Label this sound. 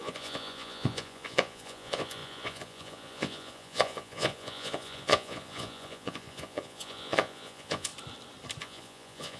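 ratchet screwdriver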